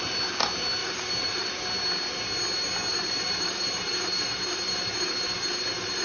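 Electric hand mixer running steadily at high speed, its beaters whirring through thin cake batter in a glass bowl, with a couple of sharp clicks near the start.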